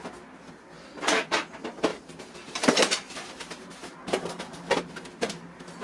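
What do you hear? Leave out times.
Tools and packaged items being put into a black plastic Husky Connect toolbox: irregular knocks and clatters of hard plastic, with rustling of packaging in between.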